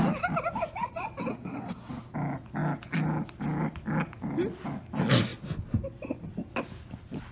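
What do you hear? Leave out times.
Samoyed puppy play-growling and yapping in many short, quick bursts while it tussles.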